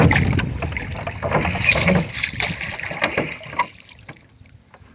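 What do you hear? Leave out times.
Knocks and clatter with water sloshing against a small duck boat's hull as a black Labrador retriever shifts its weight on the bow and leans down to a floating duck.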